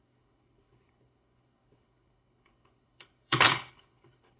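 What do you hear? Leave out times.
Stranded copper wire pulling free of a Wago 773 push-in connector under tension, at about 36 lb of pull, and the hanging scale snapping back onto the wooden rig.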